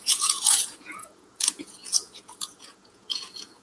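A person biting off and chewing a piece of food close to the microphone: a few sharp crunches in the first second, then softer, scattered chewing crunches.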